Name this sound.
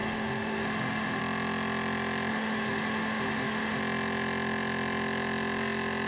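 vacuum sealer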